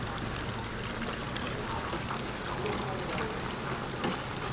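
Batter-coated vegetable fritters deep-frying in a basket fryer: a steady sizzle of bubbling oil with small crackles, and a sharp click about four seconds in.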